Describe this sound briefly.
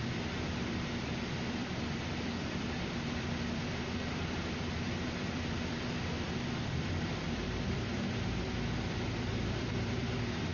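Inside a 2007 New Flyer D40LFR diesel city bus under way: a steady drone of the engine and road noise fills the passenger cabin, with a constant low hum throughout.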